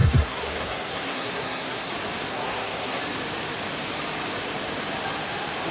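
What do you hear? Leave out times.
Steady rushing hiss of a large indoor swimming-pool hall.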